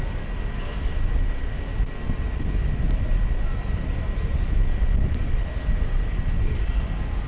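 City street ambience: a steady low rumble of traffic and urban noise, with a thin steady high tone underneath and two faint brief ticks in the middle.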